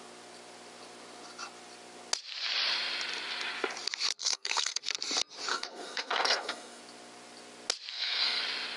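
Two rifle shots from a Remington 700 bolt-action in .243 Win, about five and a half seconds apart. Between them comes a quick run of metallic clicks and clatters: the bolt being worked to chamber a second round.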